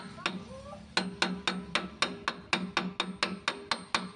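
Rapid hammer blows on a metal tool held against a scooter-engine flywheel's centre. Two strikes come first, then after a short pause an even run of about five a second. Each blow has a short metallic ring.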